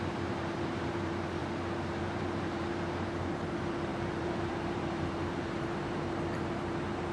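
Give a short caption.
Steady drone of the passing laker Rt. Hon. Paul J. Martin, a constant machinery hum over an even rushing noise, unchanging throughout.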